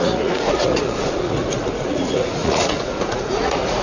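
Indistinct background voices over steady outdoor noise, with sharp clicks a little under three seconds in and again near the end.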